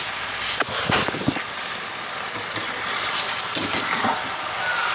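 Marinated chicken sizzling in a nonstick kadai, with a metal spatula knocking and scraping against the pan as the pieces are stirred. A sharp knock about a second in is the loudest, followed by a few quicker taps and lighter scrapes later.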